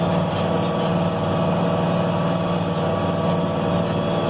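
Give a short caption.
Case 4890 tractor's diesel engine running steadily under load, pulling a disk chisel plow, heard from inside the cab.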